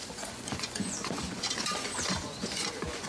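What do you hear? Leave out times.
Irregular knocks and clatter of men moving about and handling gear in sandy trenches, with faint voices in the background and a few short high chirps.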